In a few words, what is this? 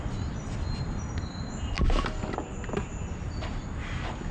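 axe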